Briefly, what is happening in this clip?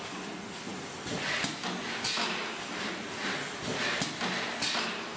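PM 190H2L vertical sachet packing machine running.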